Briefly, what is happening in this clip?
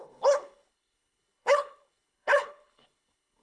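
Collies barking in short, sharp barks.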